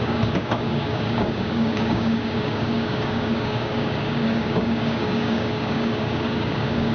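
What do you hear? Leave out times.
Steady mechanical drone and hum of commercial kitchen equipment running.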